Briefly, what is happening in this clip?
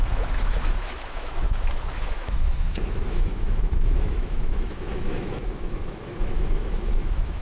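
Wind buffeting the microphone with a heavy low rumble.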